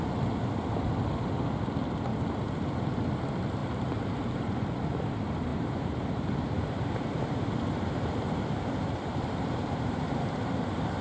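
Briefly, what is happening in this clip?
Steady rumble of surf breaking on the beach, mixed with the motors of outrigger fishing boats coming in towards shore.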